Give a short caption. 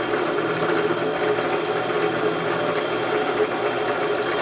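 Vertical milling machine running steadily.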